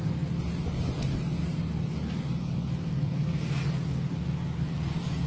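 Fishing boat's engine running steadily, a constant low hum under a rushing noise, with a few faint knocks.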